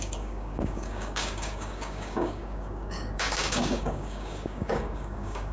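Sharp click about half a second in, then scattered clicks and light knocks as a replacement magnetron is handled and seated onto its mounting studs in a microwave oven's sheet-metal chassis, over a low steady hum.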